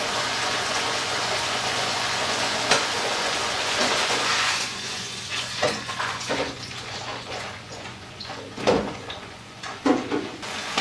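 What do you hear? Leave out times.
Beef chuck roast searing in hot oil in a nonstick skillet.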